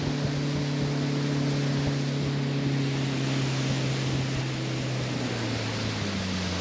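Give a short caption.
Fishing boat's outboard motor running underway, a steady hum over a rush of wind and water.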